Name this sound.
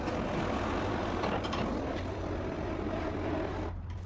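angle grinder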